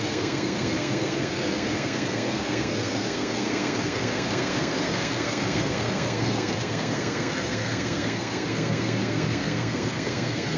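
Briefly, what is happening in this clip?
Märklin H0 model BR 74 steam locomotive running steadily with its freight wagons, a continuous electric-motor hum and the rolling noise of wheels on model track.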